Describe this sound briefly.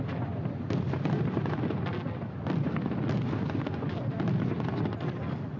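Fireworks display.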